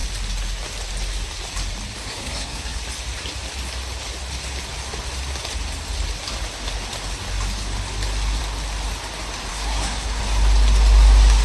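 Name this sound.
wind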